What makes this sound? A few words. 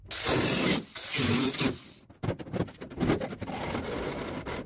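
power tool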